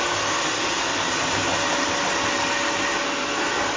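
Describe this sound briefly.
Xiaomi Mi Robot Vacuum Mop 2S robot vacuum running across a tiled floor, its suction fan making a steady rushing noise with a faint steady hum.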